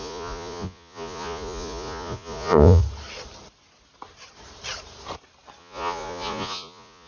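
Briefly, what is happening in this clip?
A thick round tree-trunk slice being flipped over and set down on a concrete floor.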